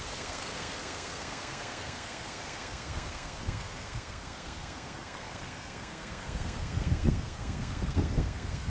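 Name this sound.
wind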